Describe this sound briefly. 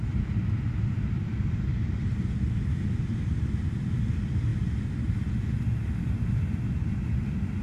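Steady cabin drone of a Fokker 50's turboprop engines and propellers in flight.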